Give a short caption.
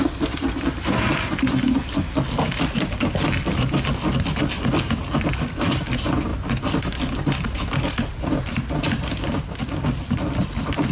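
Granular bonsai soil being poured from a metal soil scoop into a shallow bonsai pot and worked in with a chopstick: a run of small, irregular gritty ticks and patters.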